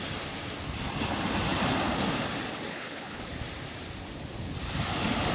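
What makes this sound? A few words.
ocean waves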